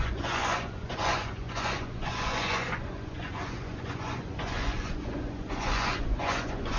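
A rubber-gloved finger rubs along the mortar joints between brick slips, pressing in and smoothing the drying mortar pointing. It makes repeated short rubbing strokes, about one or two a second.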